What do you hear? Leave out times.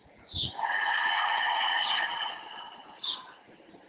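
Slow, deep breaths in and out.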